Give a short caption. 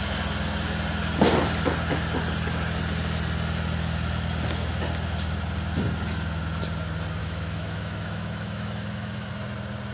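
Mercedes OM642 3.0-litre V6 turbo-diesel of a 2007 Sprinter van running steadily on its freshly replaced engine.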